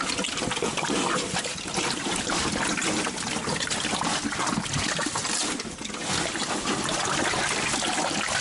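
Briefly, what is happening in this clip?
Pigs chomping and crunching thrown corn, a dense, continuous crackle of many mouths chewing and smacking.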